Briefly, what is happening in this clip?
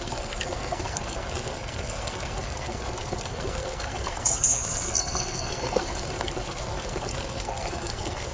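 Steady rushing noise of running water, like a stream, with a few brief high chirps.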